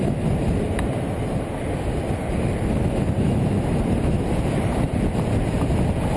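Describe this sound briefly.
Loud wind rumble and road noise on a camera mounted outside a moving car, steady throughout.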